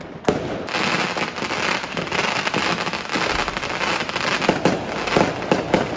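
Fireworks going off: a sharp bang about half a second in, a dense hiss for a few seconds, then a quickening series of sharp bangs and pops near the end.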